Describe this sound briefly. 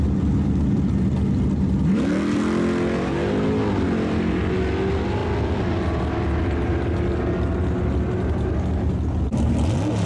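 Drag-race car engines at a drag strip.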